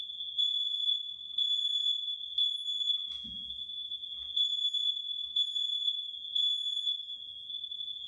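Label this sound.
smoke alarm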